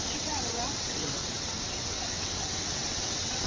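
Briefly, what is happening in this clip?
Chorus of 17-year periodical cicadas (Brood X): a loud, steady, high-pitched buzz from countless insects together, unbroken throughout.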